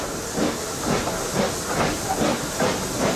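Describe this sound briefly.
Narrow-gauge steam locomotive: steam hissing.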